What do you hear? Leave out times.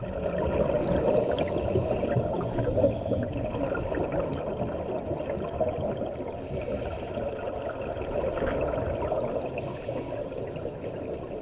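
Scuba diver's exhaled bubbles gurgling out of the regulator, heard underwater through a camera housing over a steady muffled rushing. Two louder bursts of bubbles.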